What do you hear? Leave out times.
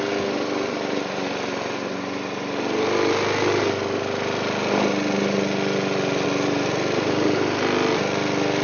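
Petrol lawn mower engine running steadily.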